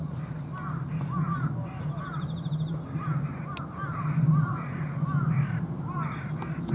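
Outdoor birds calling: short arched calls repeating about twice a second, over a steady low rumble.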